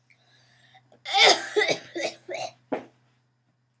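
A boy coughing after a mouthful of onion: one loud cough a little over a second in, then four shorter ones.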